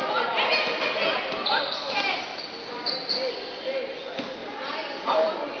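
Voices talking in the background of a large hall with a hard floor, with a few sharp knocks scattered through, the clearest near four and a half seconds in.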